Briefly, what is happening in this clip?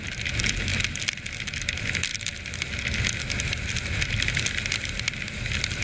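Quad bike engine running as the ATV is ridden across snow, a low rumble under a constant crackling hiss.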